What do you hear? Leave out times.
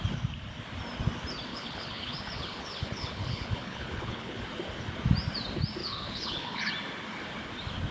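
Wild birds calling in several bursts of quick, high chirps over a steady outdoor background hiss.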